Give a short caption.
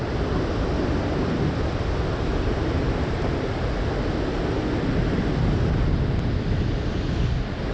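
Steady rushing noise of water released through a dam's open spillway gates and churning around a small boat, with wind buffeting the microphone.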